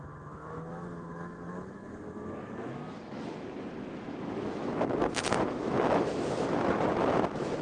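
Ski-Doo 600 E-TEC two-stroke twin snowmobile engine revving as the sled goes off a cornice drop. A short loud impact about five and a half seconds in marks the landing, and loud rushing wind and snow noise runs on with the engine after it.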